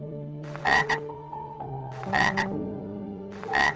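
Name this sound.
frog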